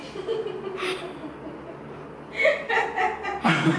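A man's voice: a drawn-out yell in the first second, then loud chuckling and laughter in the second half.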